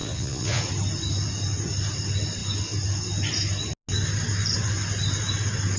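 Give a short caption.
Crickets and other night insects chirping steadily in high-pitched trills.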